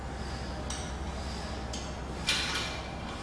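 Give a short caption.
Small metal clinks and taps of steel bolts, half nuts and washers being fitted by hand onto a steel frame.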